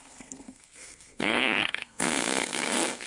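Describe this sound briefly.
Fart sound in two loud blasts.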